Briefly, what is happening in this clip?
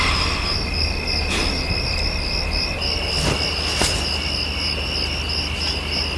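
Crickets chirping in a fast, even pulse.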